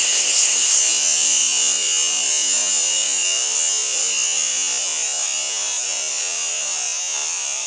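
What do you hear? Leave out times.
Long high-pitched hiss of gas escaping after a pressurized whipped-cream aerosol can has burst open underwater inside a pressure chamber, with a few whistling tones that sink slightly in pitch as the hiss slowly fades away.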